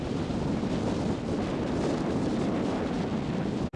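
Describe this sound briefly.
Wind buffeting the microphone of a camera riding through street traffic, over the running of motorcycle engines.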